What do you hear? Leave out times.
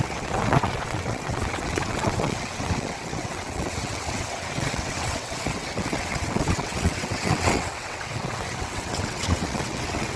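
Wind buffeting the microphone over the wash of rough, post-typhoon sea surging against a concrete seawall.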